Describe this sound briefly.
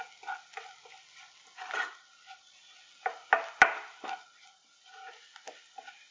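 A black spatula stirring and scraping sautéing onions, curry leaves and spices around a nonstick pan over a light sizzle, in short repeated strokes.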